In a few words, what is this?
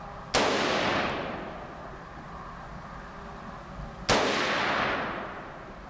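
rifle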